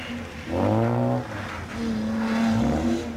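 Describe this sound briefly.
A racing car's engine revved hard and repeatedly.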